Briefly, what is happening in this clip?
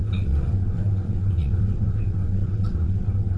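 Steady low electrical hum with a faint, even ticking, and a few faint crisp clicks of a biscuit being bitten and chewed.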